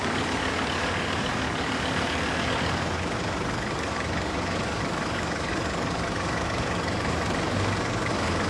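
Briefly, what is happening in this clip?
Car engine running as the car pulls up and stops at the kerb, a steady hum.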